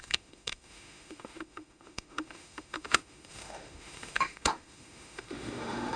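A run of sharp clicks and knocks as the capsule coffee machine is loaded and handled. About five and a half seconds in, the machine's pump starts up with a steady hum as it begins brewing.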